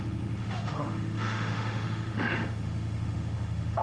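Steady low electrical hum from switched-on guitar amplifiers and PA, with a few brief soft noises of people moving and breathing near the microphone.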